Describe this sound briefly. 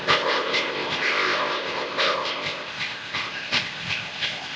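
Steam whistle of Iowa Interstate's 2-10-2 steam locomotive #6988, a Chinese-built QJ.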